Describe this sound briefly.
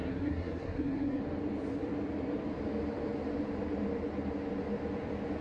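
Truck's diesel engine running, heard from inside the cab as a steady low hum with a constant drone, while the truck creeps slowly forward.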